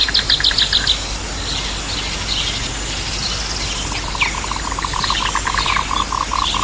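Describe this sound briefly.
A nature soundscape of animal calls.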